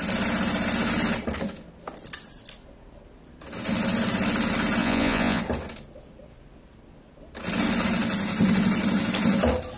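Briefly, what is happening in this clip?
Domestic sewing machine stitching fabric in several short runs, stopping and starting with pauses in between, as bias tape is sewn onto a bag.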